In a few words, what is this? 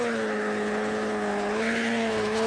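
motorcycle engine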